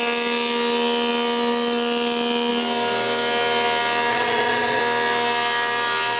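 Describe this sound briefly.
Combination jointer-planer running as a thickness planer while glued-up oak panels are planed down.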